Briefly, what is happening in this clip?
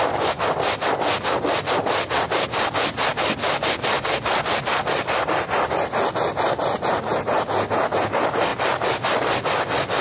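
Stiff hand brush scrubbing a soap-foamed rug in rapid, even back-and-forth strokes, a dense scratchy rasp.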